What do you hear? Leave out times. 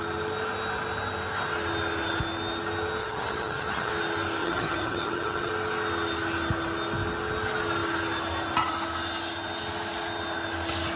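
Vacuum motors of a coin-operated carpet and upholstery extractor running steadily, its steam-and-vac wand nozzle sucking as it is pulled across a carpet floor mat.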